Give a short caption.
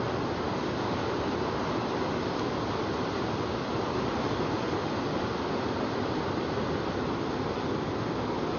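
Steady wash of sea surf rolling onto the shore.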